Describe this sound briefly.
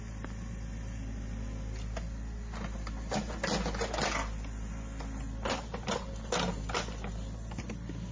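New Holland Kobelco E50.2 mini excavator's diesel engine running steadily, with several clusters of sharp clacks and knocks from the bucket and its linkage as it works the soil of the bank.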